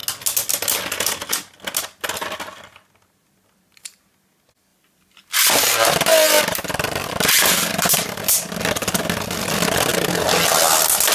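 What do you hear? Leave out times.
Two Beyblade Burst tops, Vise Leopard and Leopard L4, whirring and clashing in a plastic stadium.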